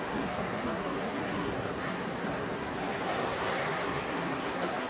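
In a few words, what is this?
background noise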